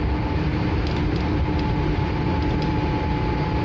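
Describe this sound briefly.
JR 205-0 series electric multiple unit running at speed, heard from inside the car: a steady motor whine over the rumble of the wheels and running gear.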